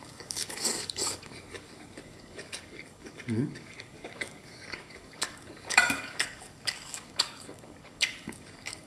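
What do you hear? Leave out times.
Chewing of steak and salad close to the microphone, with a steak knife and fork clicking and scraping on a plate as the steak is cut; irregular sharp clicks throughout.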